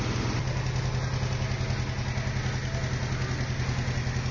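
An engine running steadily at idle: a constant low hum with a rapid, even pulse, over a steady hiss.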